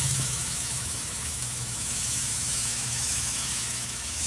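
Ragi dosa batter sizzling steadily on a hot cast-iron dosa griddle as it is poured and spread.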